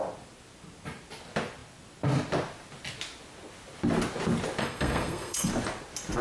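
Someone searching a kitchen cupboard for a mason jar: a cupboard door and things being moved about, a few separate knocks at first, then a busier clatter from about three and a half seconds in.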